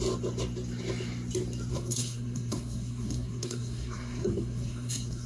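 Small screwdriver turning out tiny screws from a microphone's plastic body, giving faint scattered clicks and ticks of the tip working in the screw heads. A steady low hum runs underneath.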